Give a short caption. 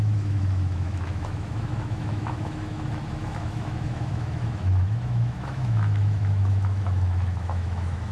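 Porsche 911 GT3 sports cars pulling away one after another at low speed, their flat-six engines loud, with the engine pitch stepping up and down as the throttle opens and closes.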